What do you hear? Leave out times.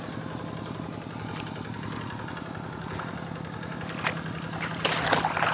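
Two-wheel hand tractor engine running steadily.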